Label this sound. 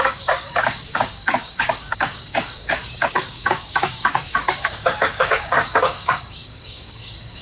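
cricket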